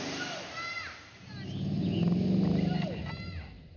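An off-road vehicle's engine revving hard under load: it swells about one and a half seconds in, runs loud for a second or so, then eases off before the end. There are brief voices in the first second.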